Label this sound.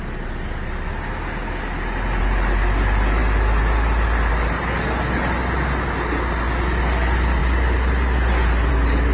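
truck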